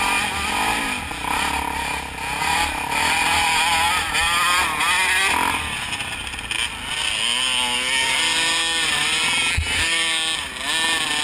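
Dirt bike engine heard from on board, revving up and dropping back again and again as it rides a rough dirt trail. A single sharp thump comes about nine and a half seconds in.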